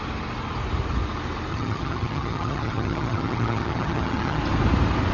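Ford F650's 6.7-litre Power Stroke V8 diesel idling steadily, a low rumble that grows a little louder about three and a half seconds in.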